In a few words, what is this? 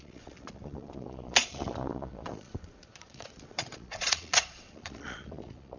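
airsoft gun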